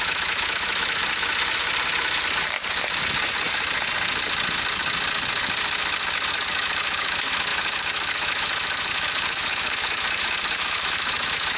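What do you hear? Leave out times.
Ford farm tractor engine idling steadily.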